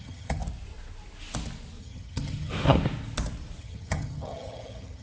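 Computer keyboard keys being pressed singly, about seven faint, sharp clicks at uneven intervals, as Ctrl+V and Enter are struck over and over to paste lines of text.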